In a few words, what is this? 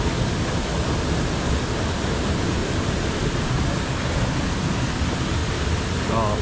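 rushing water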